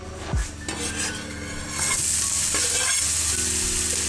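Chopped onion scraped off a cutting board into hot vegetable oil in a frying pan, sizzling from about two seconds in.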